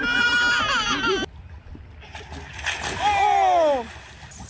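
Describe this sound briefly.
High-pitched voices calling and exclaiming.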